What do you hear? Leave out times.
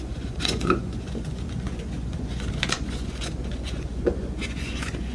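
Chopped takuan (pickled daikon) pieces tipped off a paper sheet into a clear cup: scattered light clicks and taps as pieces drop and the cup is handled, with some paper rustling.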